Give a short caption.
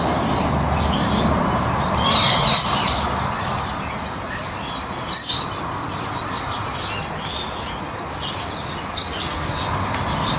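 Birds chirping in short, high bursts over a steady outdoor background hiss, with a few louder, sharper chirps scattered through.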